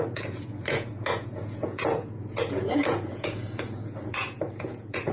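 Irregular clinks and knocks against a ceramic bowl, a few a second, as minced meat and onion are mixed in it by hand, over a steady low hum.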